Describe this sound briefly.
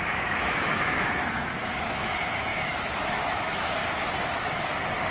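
LNER High Speed Train's Mark 3 coaches passing at speed on the main line: a steady rush of wheels on rail and air.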